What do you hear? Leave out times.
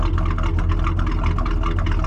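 1968 Oldsmobile 442's 400 cubic-inch V8 running through its dual exhaust.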